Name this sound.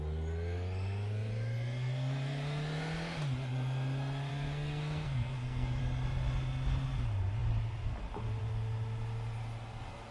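motorcycle engine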